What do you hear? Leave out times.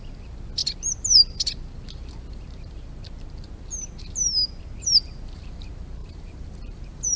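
Chestnut-rumped thornbills calling: thin, high notes, each sliding quickly down in pitch, given singly and in quick runs of two to four throughout.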